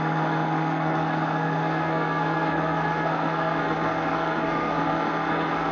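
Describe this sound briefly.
Motorcycle engine accelerating.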